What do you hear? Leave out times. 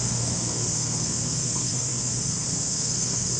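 Steady outdoor background noise: a constant high hiss over a low hum, with no distinct calls or knocks.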